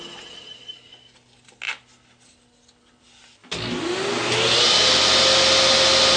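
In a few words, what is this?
table saw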